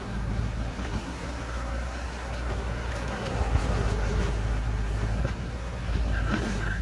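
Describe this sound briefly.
Crawler bulldozer's diesel engine running with a steady low drone as it pushes rock fill.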